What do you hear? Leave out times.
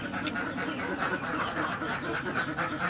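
Birds calling continuously in a busy chatter, with small sharp clicks of eggshell cracking as a hard-boiled egg is peeled by hand.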